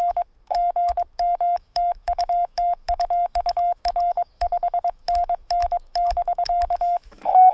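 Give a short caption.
Morse code (CW) tones at about 700 Hz from a Yaesu FT-818ND transceiver.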